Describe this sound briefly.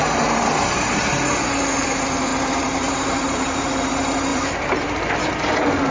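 Small Parsun outboard motor idling steadily.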